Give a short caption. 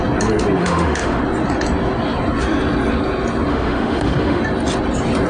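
Scattered knocks and clinks over a steady restaurant background hum.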